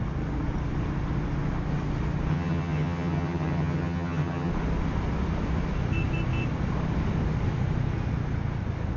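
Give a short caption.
Royal Enfield Hunter 350's single-cylinder engine running at a steady cruise, under steady wind and road noise from the moving motorcycle.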